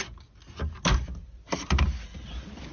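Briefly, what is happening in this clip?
Plastic center-dash trim panel (the Mazda Miata's 'tombstone' bezel) being pulled out by hand: its retaining clips let go with sharp clicks.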